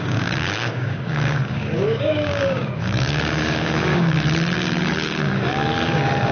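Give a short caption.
Several demolition-derby compact cars' engines revving up and down as they maneuver and ram each other.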